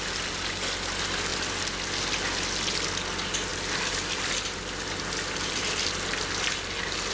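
Water from a hose splashing into the steel filter tank of a mortar pump mixer as it is rinsed out, over a steady engine hum.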